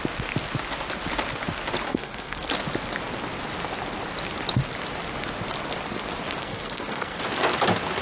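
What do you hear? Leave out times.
Steady rain falling, with scattered heavy drips and a few sharp knocks.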